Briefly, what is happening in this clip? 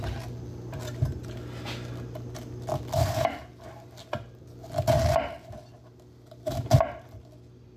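Chef's knife chopping cabbage on a wooden cutting board.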